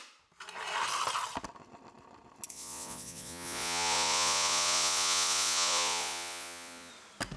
Sound effects > Other
Vacuum cleaner ASMR
Edited recordings of my Philips PowerPro 7000 series Bagless Vacuum Cleaner into one ckicly ckalk vrumm sound ear candy words thing. Recorded with a Tascam FR-AV2 and a Sennheiser MKE600 shotgun microphone. 2025 07 26 edited the 28th. France. Using audacity.
Sennheiser, designed, MKE600, Experimental, vacuum, ear-candy, FR-AV2, ASMR, tascam, vacuum-cleaner, cleaner